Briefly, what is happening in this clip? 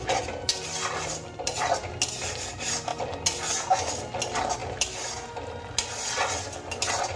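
A metal spatula scrapes and stirs a thick spice paste against the side of a metal kadai in repeated irregular strokes, as the masala is being fried (koshano).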